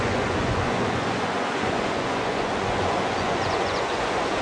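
Steady rush of sea surf breaking on the shore, mixed with wind on the microphone.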